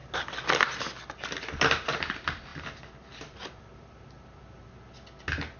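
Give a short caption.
Paper cards and box packaging rustling and crinkling as they are handled and shuffled through.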